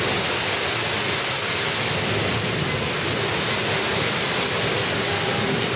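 Torrential rain in a black-signal rainstorm, pouring down as a steady, dense hiss.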